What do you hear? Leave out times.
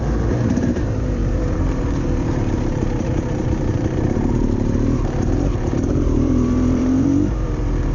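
Single-cylinder enduro dirt bike engine being ridden along a rough trail.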